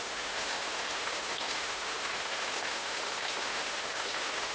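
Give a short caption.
Steady rain falling, an even hiss with scattered individual drop ticks.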